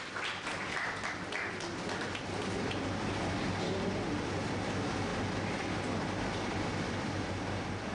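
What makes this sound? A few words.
applause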